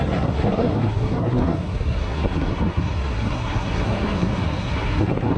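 Motorcycle riding along the road, heard from on the bike: a steady, loud rumble of engine and road noise.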